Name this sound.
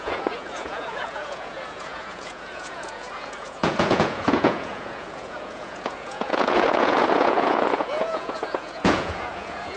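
fireworks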